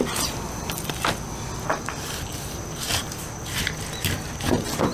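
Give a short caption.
Knife cutting raw beef rib into tomahawk steaks on a plastic cutting board.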